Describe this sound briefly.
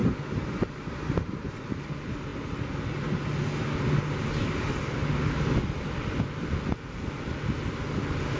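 Wind buffeting the microphone: a low, rumbling noise that rises and falls in gusts.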